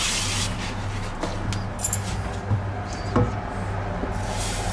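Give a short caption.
Kitchen utensils clicking and knocking against a nonstick frying pan on an induction hob.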